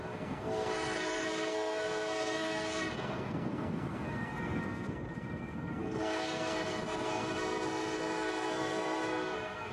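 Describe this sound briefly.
Diesel locomotive's multi-tone air horn sounding a series of long blasts with a few short ones between, the grade-crossing warning, over the rumble of the approaching train.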